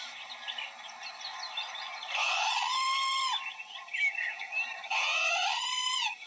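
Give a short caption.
Parrots calling: loud calls that rise and fall in pitch, three or four at a time, over a constant chatter of many bird chirps.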